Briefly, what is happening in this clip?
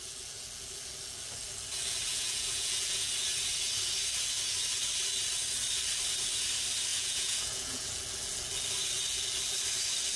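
Rotary carving tool spinning a sintered diamond bit at about four to six thousand RPM, grinding wet fire agate under light pressure.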